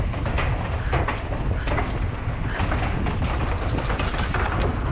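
Mountain bike being ridden fast over a rough course: a steady low rumble of wind and tyres, with constant irregular clattering and knocks from the chain and frame over bumps.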